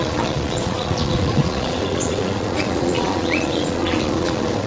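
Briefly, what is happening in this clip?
Small birds chirping and whistling: quick, very high notes that swoop up and down, in scattered short series. A steady hum runs underneath.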